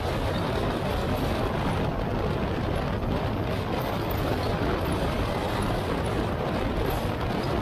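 Motorcycle riding along at a steady pace: an even rush of wind and road noise, strongest in the low end, with no changes in speed.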